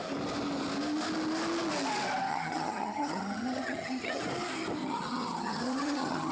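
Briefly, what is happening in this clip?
A car doing donuts: the engine revs up and down again and again as it circles, over continuous tire squeal and skidding.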